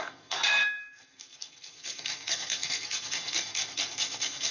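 Onion being grated on a flat metal hand grater over a plate, in quick, even rasping strokes. About half a second in there is one sharp clink with a brief ring, then a short pause before the grating strokes resume.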